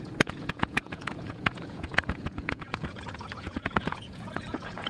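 Kitchen knife chopping a dark chocolate bar on a plastic cutting board: repeated sharp, irregular knocks of the blade snapping through the chocolate and striking the board.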